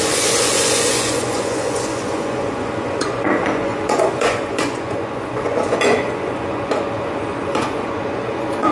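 Water poured into a hot pressure cooker hisses for the first second or so. Then a steel spoon stirs the mixture, scraping and clinking against the metal cooker in scattered knocks.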